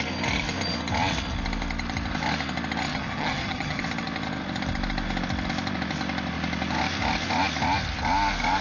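Small two-stroke petrol engine of a 1/5-scale Technokit Junior RC car running as the car drives. It revs up and down, with the pitch rising and falling more often near the end.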